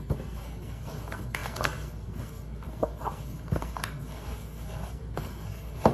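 A spoon stirring moist chicken dressing wetted with chicken broth: soft, wet squishing with a scattering of irregular light clicks of the spoon against the dish.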